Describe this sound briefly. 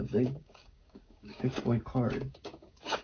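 A man muttering to himself in two short indistinct stretches, with a few short clicks and rustles of handling between them.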